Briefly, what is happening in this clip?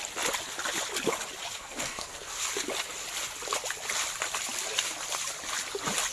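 Floodwater flowing and splashing: a steady rush dotted with many small splashes and gurgles.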